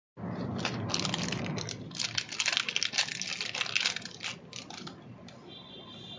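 Plastic wrapper on a chocolate lollipop crinkling as it is peeled off by hand: a dense run of crackles for about four seconds that then thins out.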